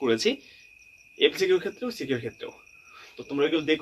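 A man speaking in short phrases with pauses. A steady high-pitched tone sounds behind him the whole time and is plain in the pauses.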